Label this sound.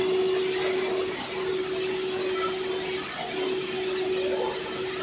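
roof sheets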